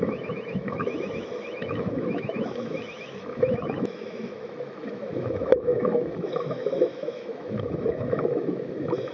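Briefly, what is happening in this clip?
Underwater sound through a waterproof compact camera's microphone.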